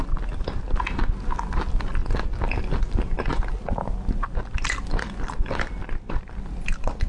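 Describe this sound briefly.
Close-miked chewing of large cooked shrimp with the shell on: dense, irregular crunches and clicks as the tough shell is bitten and ground between the teeth.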